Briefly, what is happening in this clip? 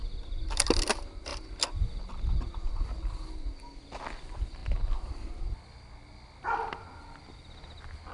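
Night-time outdoor ambience: crickets keep up a steady high chirring while footsteps and handling knocks sound over a low rumble.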